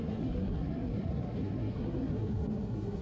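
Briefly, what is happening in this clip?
Water pouring over a low weir's spillway and rushing downstream: a steady, unbroken rushing noise.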